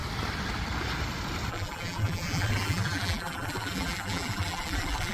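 Steady wind: an even rushing hiss, with no separate knocks or calls standing out.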